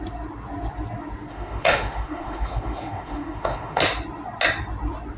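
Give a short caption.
Metal fork mashing boiled, peeled potatoes on a plate, its tines clicking sharply against the plate a few times.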